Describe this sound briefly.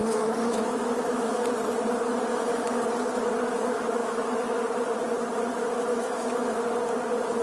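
Honeybees crowding a hive entrance, buzzing in one steady, dense hum that does not let up.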